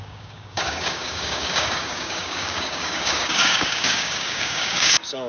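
A line of nested metal shopping carts pushed across an asphalt parking lot, rattling continuously from about half a second in until it stops suddenly near the end.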